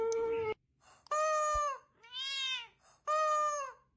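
A dog howls, cut off just under half a second in. Then a squeezed rubber chicken toy squawks twice, with a cat meowing back between the two squawks.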